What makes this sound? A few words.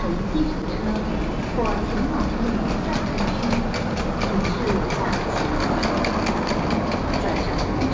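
train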